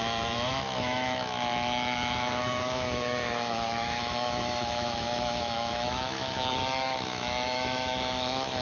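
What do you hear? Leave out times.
Two-stroke chainsaw at high revs ripping lengthwise through a coconut palm log.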